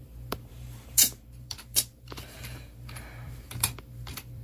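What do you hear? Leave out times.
Computer keyboard being typed on.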